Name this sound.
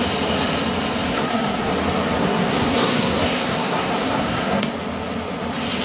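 frying batter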